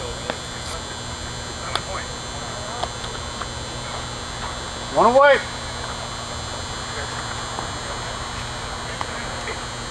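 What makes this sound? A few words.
softball bat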